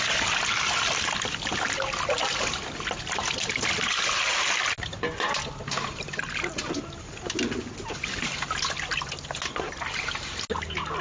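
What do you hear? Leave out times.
Water poured into a metal bowl of pork pieces and chicken feet as they are washed by hand.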